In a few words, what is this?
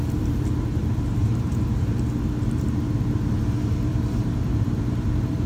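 machine hum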